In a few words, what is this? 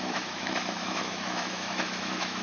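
boat engine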